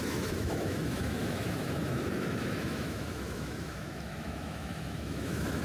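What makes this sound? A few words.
ocean waves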